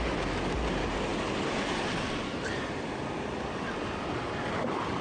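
Ocean surf breaking and washing up the beach, a steady rushing noise, with one short click just before the end.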